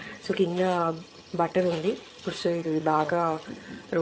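A person talking, with a faint steady high hiss underneath.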